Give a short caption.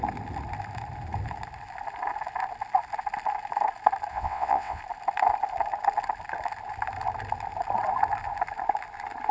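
Muffled underwater sound inside a GoPro's waterproof housing while snorkeling: a steady hiss with scattered faint clicks and crackles.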